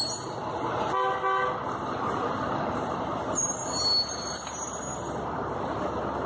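Steady street traffic noise, with two short vehicle-horn toots about a second in.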